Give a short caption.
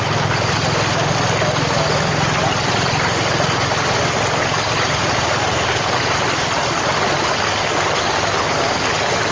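Shallow stream rushing and splashing over rocks below a concrete culvert outlet, a steady water noise.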